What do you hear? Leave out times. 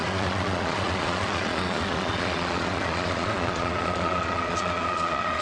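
Double-stack intermodal freight train rolling past: a steady rumble and clatter of wheels on rail.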